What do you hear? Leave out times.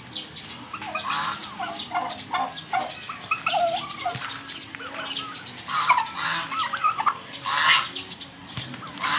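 Domestic turkeys gobbling and calling over and over, with two runs of quick high chirps from another bird.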